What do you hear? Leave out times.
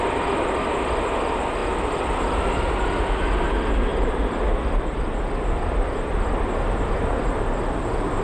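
Airbus CC-150 Polaris (A310) jet engines.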